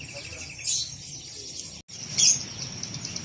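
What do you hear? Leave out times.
Caged small songbirds chirping, with a short trill and a few sharp high chirps, over a steady low background hum.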